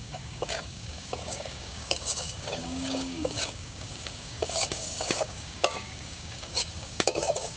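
Metal spatula scraping and clinking against a metal karahi in irregular strokes as ground spices are stirred into onions frying in mustard oil, with a low sizzle underneath.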